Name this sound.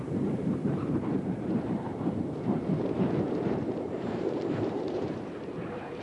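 wind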